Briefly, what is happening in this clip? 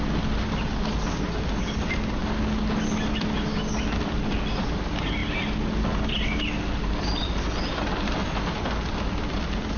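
Light rain pattering on a car's windshield and roof, heard from inside the cabin, as scattered drop ticks over a steady low rumble.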